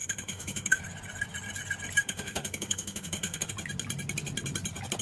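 A metal fork beating a liquid egg mixture in a ceramic plate: quick, even clinks and scrapes of the tines against the plate, many a second. It cuts out for a moment just after the start.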